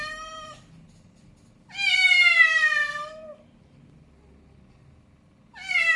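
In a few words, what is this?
cat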